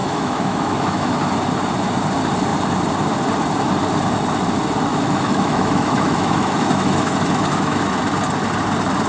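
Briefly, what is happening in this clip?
Steady drone of a New Holland combine harvester working in wheat, with a John Deere tractor running alongside. The noise grows gradually louder.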